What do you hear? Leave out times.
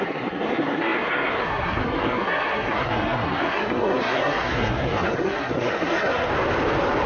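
Jet engine noise of an Embraer E190 airliner's twin turbofans on its landing approach, a steady loud roar.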